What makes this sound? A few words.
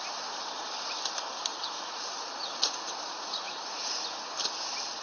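outdoor ambience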